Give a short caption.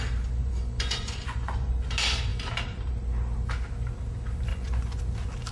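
Hands working at a sign on a wooden door.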